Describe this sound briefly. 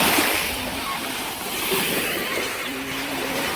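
Gentle surf: small waves washing up onto a sandy beach.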